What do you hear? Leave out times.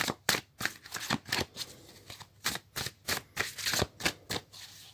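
A tarot deck being shuffled by hand.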